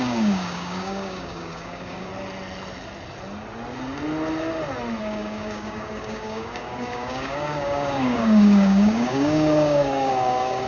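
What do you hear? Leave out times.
Princess RC model boat's electric motor, run on a 6S LiPo pack, whining at speed, its pitch climbing and falling several times as the throttle and passes change.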